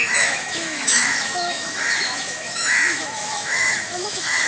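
A crow cawing repeatedly, about five caws roughly a second apart.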